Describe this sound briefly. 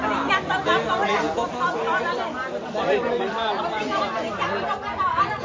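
A crowd of people talking over one another, several voices at once, with no pause.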